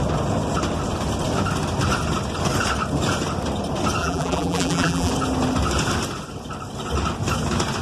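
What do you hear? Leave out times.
Cabin noise of a NABI 45C-LFW transit bus underway, its Cummins Westport ISL G natural-gas engine running under steady road rumble.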